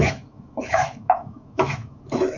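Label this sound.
spatula stirring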